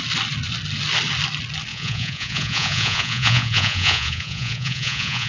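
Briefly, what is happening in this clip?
Thin plastic food-handling gloves crinkling and rustling unevenly as hands squeeze and shape soft mashed-potato dough, over a low steady hum.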